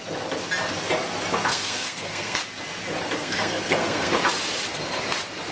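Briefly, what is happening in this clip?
Automatic switch-assembly machine running: pneumatic actuators clack and release air in quick, irregular strokes over a steady hiss.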